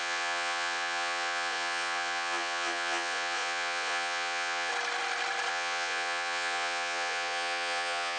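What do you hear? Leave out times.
Microlux 7x14 mini lathe running, spindle turning an aluminum block while a centre drill in the tailstock chuck drills a centre hole: a loud, steady machine whine with several fixed tones.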